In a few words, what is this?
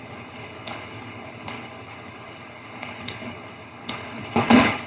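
computer mouse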